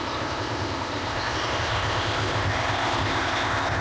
Seki - Dawn on Kameyama
A straightforward dawn chorus recording, but with the usual sound of Route 1 traffic competing with the birdsong. This was recorded as I awoke – still in my sleeping bag – on the West side of Kameyama at the foot of the path up Kannonyama.
Kameyama-shi, Mie-ken, Japan, 4 April 2015, 05:30